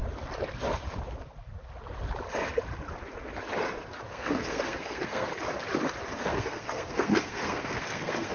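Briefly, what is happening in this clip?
Shallow pond water splashing hard and irregularly as bamboo polo fish traps are thrust down into it again and again by people wading.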